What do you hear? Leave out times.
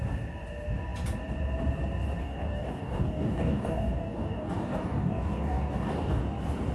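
Hankyu electric train running through an underground tunnel, heard from inside the front car: a steady deep rumble of wheels on rail.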